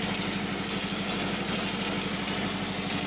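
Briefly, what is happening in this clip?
Arc welding on a steel pipeline repair sleeve.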